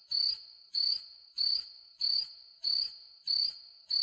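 Cricket chirping in short, evenly spaced chirps, about three every two seconds, each a high trill.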